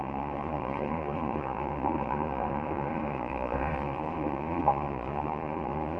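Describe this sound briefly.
Hinoki woodworking machine running steadily.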